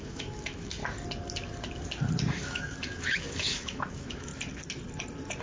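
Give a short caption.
Domestic cat lapping water with its tongue.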